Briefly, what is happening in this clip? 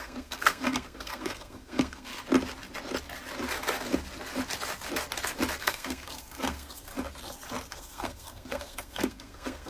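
Close-up crunching and chewing of a mouthful of frosty crushed ice: a dense, irregular run of crisp crackles and crunches, with a few short lulls between bites.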